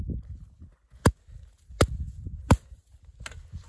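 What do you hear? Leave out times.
Six sharp taps of a hand striking a shovel blade laid on top of an isolated snow column.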